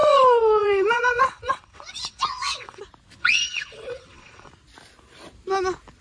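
A child's high-pitched wailing cry, one long call falling in pitch at the start, followed by shorter cries and a sharply rising squeal about three seconds in.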